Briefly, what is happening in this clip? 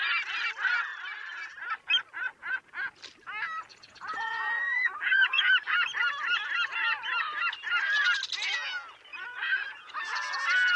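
A flock of birds calling at once, many short goose-like calls overlapping in a dense chorus.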